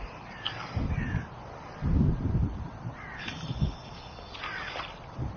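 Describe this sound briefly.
Crows cawing in short, repeated calls.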